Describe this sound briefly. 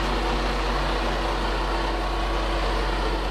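Heavy diesel engine idling steadily, an even unbroken running noise with a faint steady hum.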